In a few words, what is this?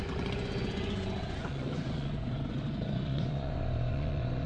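outboard motor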